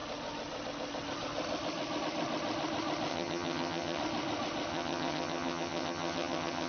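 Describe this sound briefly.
2000 Volvo V70 XC's five-cylinder engine idling with a bad misfire, running with a regular pulsing beat. The owner suspects low compression may be behind the misfire.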